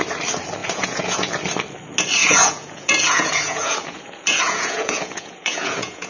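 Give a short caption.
Metal spatula stirring and scraping around a metal kadai of bubbling jaggery syrup in repeated strokes, with a sizzling simmer underneath.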